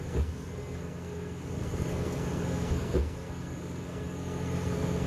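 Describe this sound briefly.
City bus running at highway speed, heard from inside the cabin: a steady engine hum and road noise.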